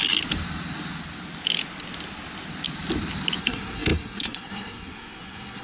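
A short loud rush of noise near the start, then scattered light metallic clicks and a sharper knock a little past three and a half seconds in, as a hand tool is worked against a rear wiper arm seized with corrosion on its pivot shaft.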